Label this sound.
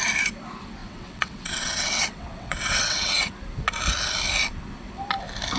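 knife sharpening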